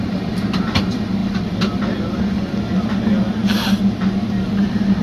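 Steady low cabin hum of a jet airliner taxiing slowly. A few sharp clicks come in the first two seconds, and a brief burst of hiss comes just before four seconds in.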